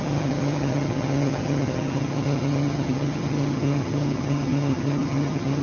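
Welding machine running with a steady hum under an even hiss from the welding arc on steel.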